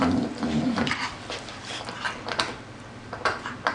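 Two pit bull-type dogs wrestling, with a low growl in the first second, then scuffling with a series of short sharp clicks and scuffs.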